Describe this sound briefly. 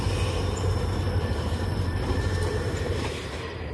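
Diesel-electric locomotives of a freight train passing close by with a deep engine rumble, the wheels giving a high squeal that rises and falls in pitch and clacking over the rail joints.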